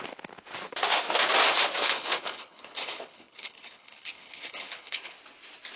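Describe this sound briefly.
Metal stovepipe of a portable tent wood stove being handled and fitted into place.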